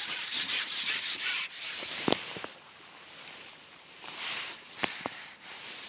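A long carbon fishing pole sliding out through the hands, with a loud rubbing hiss and a few short sharp knocks about two and four and a half seconds in.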